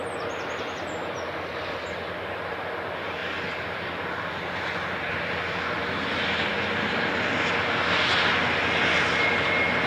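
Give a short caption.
An approaching train's locomotive engine, a steady drone that grows steadily louder.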